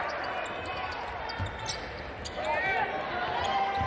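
A basketball bouncing on a hardwood court during play, with a low thump about one and a half seconds in, and voices in the gym around it.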